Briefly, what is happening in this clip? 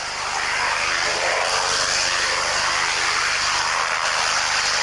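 Twin-engine turboprop aircraft, a de Havilland Canada DHC-6 Twin Otter, running: a propeller drone whose pitch rises and falls as it flies low past.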